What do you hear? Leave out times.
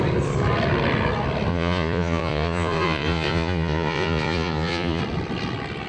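De Havilland Tiger Moth biplane's propeller engine running.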